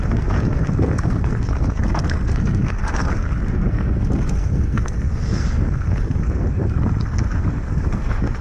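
Mountain bike descending fast on loose, leaf-covered singletrack: wind rushing over the on-bike camera's microphone, with the tyres crunching over leaves and stones and many small rattles and clicks from the bike.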